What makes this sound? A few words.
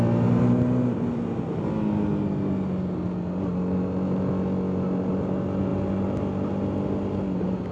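motorcycle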